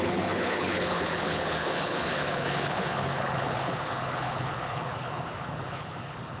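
Train passing at speed: its engine note slides down in pitch as it goes by, and the rumble grows to a peak about one and a half seconds in, then fades away.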